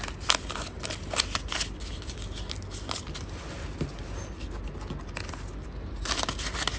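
Crinkling and rustling of Qatari riyal polymer banknotes and a paper cash envelope being handled and folded: a run of small, crisp crackles, busiest near the end.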